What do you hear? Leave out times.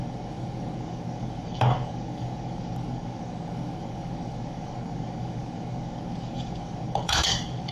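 Clicks and clatter of a plastic four-AA battery pack being handled.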